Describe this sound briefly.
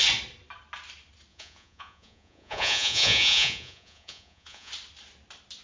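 Hand bench plane with a freshly sharpened iron taking shavings off a board: five cutting strokes, the first two short.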